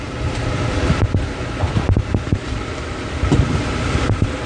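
Chopped onion and tomato frying in a stainless steel pot, a steady sizzle. Sharp clicks and knocks cut through it: a quick run of them from about one to two and a half seconds in, and two more near the end.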